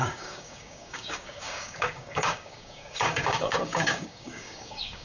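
A few sharp knocks and clatters, with a cluster of them around three to four seconds in: bottles and containers being moved on a kitchen cupboard shelf.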